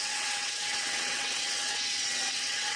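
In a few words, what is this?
power tool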